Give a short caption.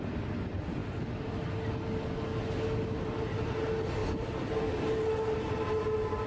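Double-stack intermodal container well cars of a freight train rolling past close by, with a steady rumble of wheels on rail.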